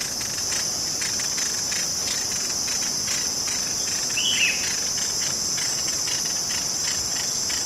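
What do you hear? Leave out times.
Chorus of forest insects: a steady high-pitched drone with a fast, even pulsing. A few short bird chirps break through it now and then.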